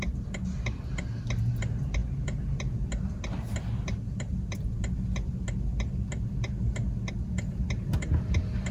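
BMW i3 turn-signal indicator ticking in the cabin, a steady run of evenly spaced clicks over a low background rumble.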